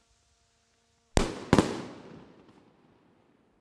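Two aerial firework rockets bursting overhead: two sharp bangs less than half a second apart, each followed by a long echoing tail that fades out over about a second and a half.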